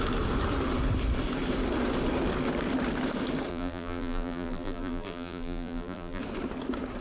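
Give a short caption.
Mountain bike riding down a dirt trail.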